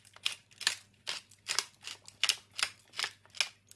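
Wooden pepper mill grinding black pepper: a quick run of short, crunchy grinding rasps, two or three twists a second, stopping shortly before the end.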